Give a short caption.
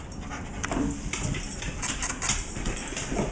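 Pets playing on a wooden floor: paws and claws tapping and scrabbling in irregular clicks, with a few brief animal vocal sounds.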